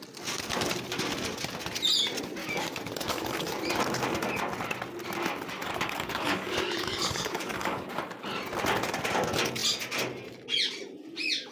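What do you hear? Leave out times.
Domestic pigeons cooing in a wire coop, with wing flaps and the rustle of feathers and straw as a bird is handled.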